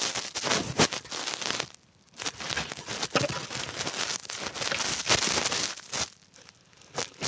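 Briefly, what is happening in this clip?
Close crinkling and crackling handling noise right at the phone's microphone, full of small clicks.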